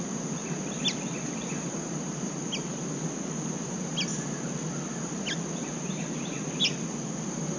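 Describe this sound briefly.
A steady high-pitched insect drone runs throughout.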